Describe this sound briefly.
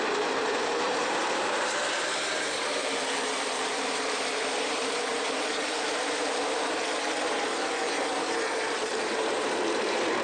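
The V8 engines of a pack of NASCAR Nationwide Series stock cars running around the speedway, heard as one steady, dense drone.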